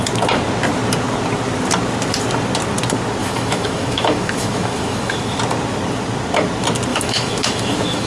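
Scattered, irregular light clicks and taps of drum brake hardware, the star adjuster and its springs, being worked into place by hand.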